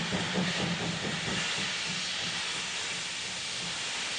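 Steam locomotive 03 204, a class 03 Pacific, working with its train: rhythmic exhaust chuffs, about three a second, fade after about a second and a half into a steady hiss of steam.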